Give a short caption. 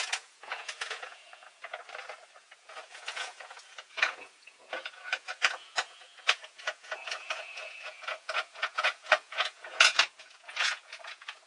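Plastic housing of a Philips N2234 cassette recorder being handled, turned over and opened, giving a steady run of sharp clicks, knocks and rattles.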